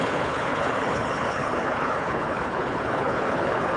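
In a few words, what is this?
jet engine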